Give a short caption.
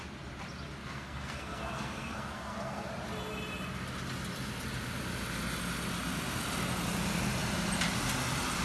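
Road traffic dominated by a heavy truck's engine.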